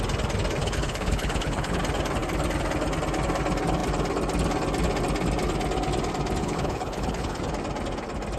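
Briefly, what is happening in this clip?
David Brown RAF aircraft tug's petrol engine idling steadily.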